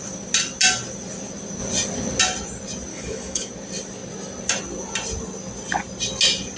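Cotton dish towel rustling and hands lightly knocking and brushing against the inside of an aluminium pressure cooker as the towel is pressed into the bottom of the pot. A few short, faint scrapes and taps, scattered and irregular.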